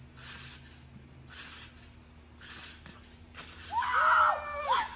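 Trampoline bouncing, a soft rustle about once a second with each jump, then loud excited shouting and screaming from about four seconds in, the cheer of a made trick shot.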